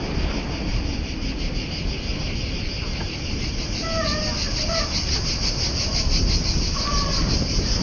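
Insects drone steadily in a high, fast-pulsing buzz in the park trees, over a low rumble of wind on the microphone from the moving bike. A bird gives a few short whistled calls around the middle.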